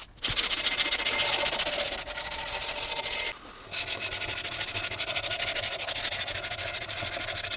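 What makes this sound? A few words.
sandpaper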